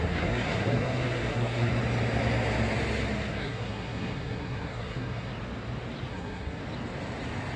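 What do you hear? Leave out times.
Car tyres hissing on a wet road as traffic passes, the hiss swelling and fading a few times over a steady low hum of engines, with a continuous background hiss beneath.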